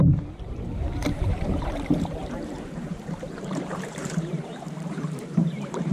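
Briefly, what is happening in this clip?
Kayak moving on a river: water splashing and dripping from paddle strokes, with a few short knocks on the plastic hull.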